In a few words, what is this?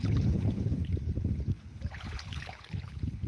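wind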